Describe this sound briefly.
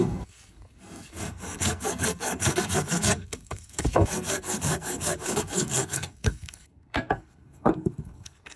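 Hand saw cutting through a dogwood branch in several spells of rapid strokes.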